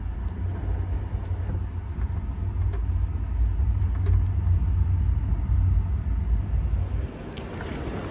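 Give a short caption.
Steady low rumble inside a railway carriage, with faint light rattles and clicks.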